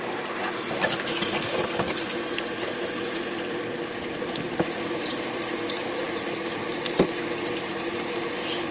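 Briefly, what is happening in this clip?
Steady running water.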